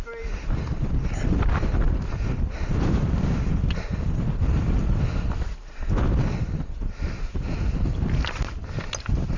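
Gusting wind buffeting the camera microphone: a low rumbling noise that swells and dips throughout.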